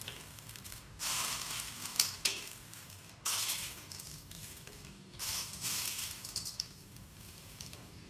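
Crunchy fried namkeen snack mix rustling and crackling as fingers dig into a plastic bowl and scatter handfuls onto plates, in four short bursts.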